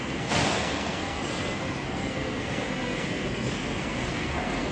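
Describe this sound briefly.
Steady din of a large dining hall.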